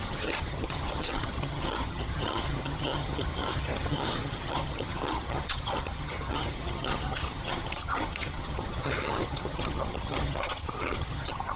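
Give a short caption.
Close-up mukbang eating sounds: crunching bites and chewing of raw greens, octopus and rice noodles, with many small mouth clicks throughout and a few low thumps.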